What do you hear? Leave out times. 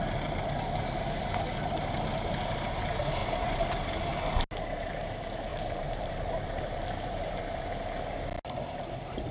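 Underwater ambience picked up by a diving camera: a steady muffled rushing hum.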